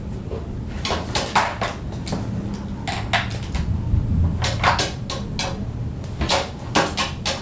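A crow's beak pecking and knocking at a plastic slow-feeder puzzle on a glass tabletop. It makes irregular sharp clicks and clacks, often two or three close together.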